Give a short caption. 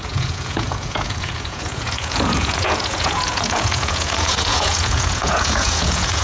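Meat patties sizzling in hot oil in a frying pan, with a metal spoon now and then scraping and knocking against the pan.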